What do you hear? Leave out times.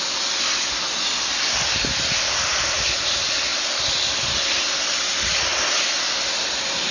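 Cecotec HidroBoost 1600 electric pressure washer running, its water jet hissing steadily against stone paving over a steady motor hum.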